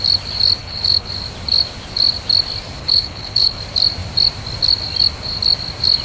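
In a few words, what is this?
cricket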